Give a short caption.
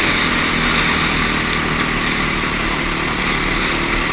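Honda CRF250X dirt bike's single-cylinder four-stroke engine running under way, its note rising and falling a little with the throttle, under steady wind rush on a helmet-mounted microphone.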